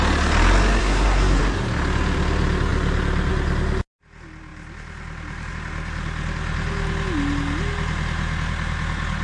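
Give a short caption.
Caterpillar backhoe loader's diesel engine running steadily as the machine travels.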